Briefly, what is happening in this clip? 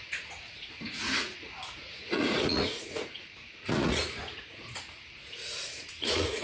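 Metal spoons and chopsticks clinking and scraping against ceramic bowls during a meal, in scattered sharp clicks with a few louder knocks.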